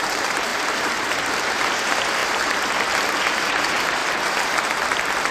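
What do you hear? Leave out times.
Concert audience applauding at the close of a live orchestral performance.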